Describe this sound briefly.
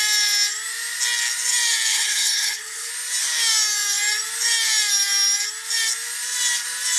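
Dremel rotary tool running at high speed with a carving bit cutting into a wooden CO2 dragster body. Its high whine dips and wavers in pitch each time the bit bites into the wood.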